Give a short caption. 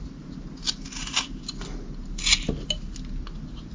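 Carving knife cutting into a small piece of wood.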